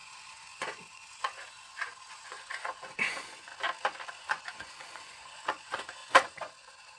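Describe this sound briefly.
Hard plastic clicks and clatter from handling the cover and parts of a wall-mounted electrical enclosure that holds a staircase timer.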